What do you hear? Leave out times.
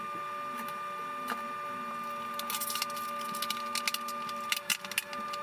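Clacks and clicks of plastic bathroom floor tiles being handled and fitted onto a tiled floor, in clusters, over a steady hum.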